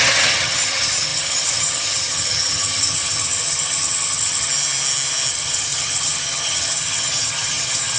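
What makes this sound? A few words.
motor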